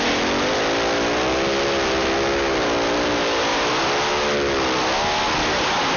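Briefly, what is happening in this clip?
Mini rod pulling tractor's engine at full throttle as it launches and pulls the sled.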